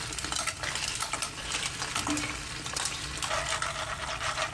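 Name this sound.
frying pan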